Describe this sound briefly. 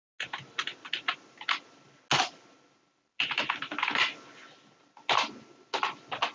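Typing on a computer keyboard: runs of quick keystrokes broken by short pauses.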